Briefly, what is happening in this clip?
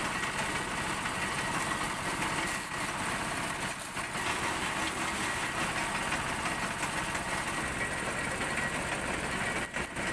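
Small engine running steadily, driving a sugarcane juice press whose rollers crush the cane stalks fed through it.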